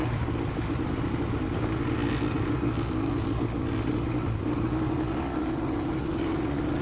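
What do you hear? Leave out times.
ATV engine running steadily at an even speed, with no sharp revving.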